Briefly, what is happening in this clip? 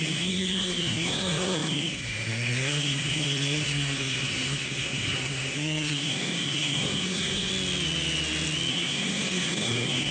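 Quadcopter's four brushless motors (NTM Prop Drive 900KV) spinning 10-inch props, heard from the camera on board.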